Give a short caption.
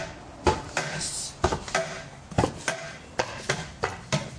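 Pogo stick bouncing on the lawn.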